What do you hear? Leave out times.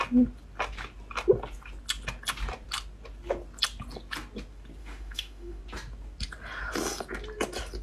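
A person slurping and chewing enoki mushrooms in broth, close-miked: many short wet slurps and crunchy bites in an irregular run, denser in places.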